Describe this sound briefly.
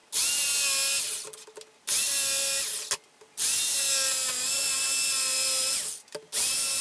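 Ryobi corded jigsaw cutting a notch into a luxury vinyl plank, running in four bursts with short stops between them.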